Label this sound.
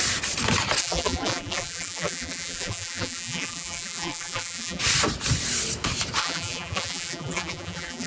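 paper handling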